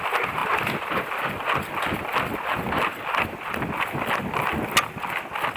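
Running footsteps on a dirt path, about three footfalls a second, with paintball gear jolting along and wind on the microphone. A single sharp crack sounds about four and a half seconds in.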